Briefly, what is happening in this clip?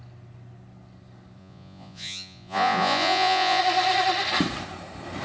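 1957 Plymouth Belvedere being started.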